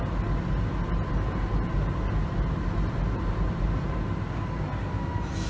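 Diesel-electric locomotive idling while stationary: a steady low engine rumble with a thin steady whine over it. A sudden hiss rises near the end.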